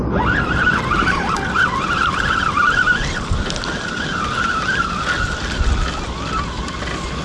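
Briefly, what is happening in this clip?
Fishing reel whirring as a hooked fish is fought on the line.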